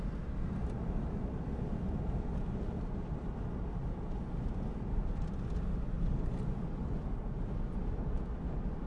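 Steady low rumble of road and wind noise inside the cabin of a moving car.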